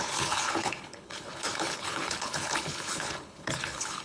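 Kitchen utensils clicking, knocking and scraping against a metal cooking pot as spaghetti with lobster and crab is stirred and tossed: a run of irregular sharp clicks, the loudest knocks about one and a half seconds in and near the end.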